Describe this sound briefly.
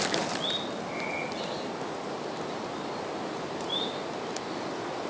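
A small bird calling outdoors.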